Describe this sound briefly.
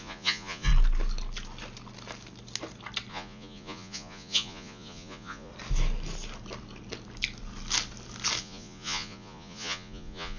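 A person chewing and crunching mouthfuls of lettuce wrapped around raw shrimp salad, many small crisp crunches.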